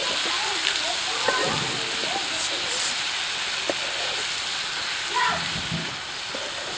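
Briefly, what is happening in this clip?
Chopped green bell peppers and onion sizzling steadily as they fry in a non-stick pan, with a wooden spatula stirring them and giving occasional light scrapes and taps against the pan.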